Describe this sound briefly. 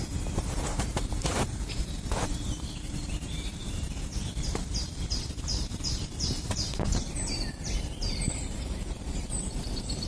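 Small songbirds singing and calling.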